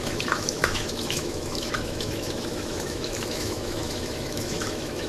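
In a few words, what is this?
kitchen tap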